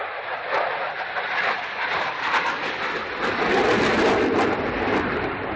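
Jet aircraft engine noise, a continuous rushing roar that swells to its loudest about three and a half seconds in as a fighter jet flies through.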